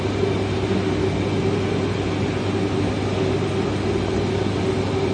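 Steady roar of a gas burner under a large aluminium cooking pot, with a constant low hum. A sharp metallic clatter comes right at the end.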